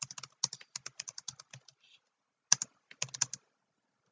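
Typing on a computer keyboard: three quick runs of key clicks, broken by pauses of under a second.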